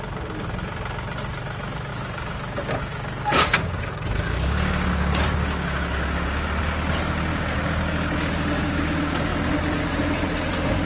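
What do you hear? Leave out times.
Tractor engine running while it drives a PTO-powered core aerator.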